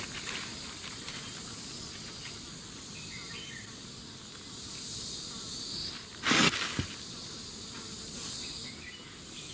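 A chorus of insects buzzing high and steady, swelling and fading in waves a few seconds apart. A sharp noise lasting a moment stands out about two-thirds of the way through.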